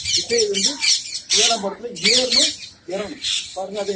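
A voice talking in short, continuous phrases, with a strong hiss in the high end.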